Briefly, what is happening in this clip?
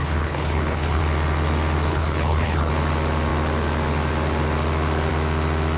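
Paramotor engine and propeller running steadily in flight, a loud constant drone heard close from the pilot's harness.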